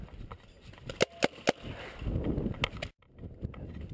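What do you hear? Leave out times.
Paintball markers firing: scattered pops throughout.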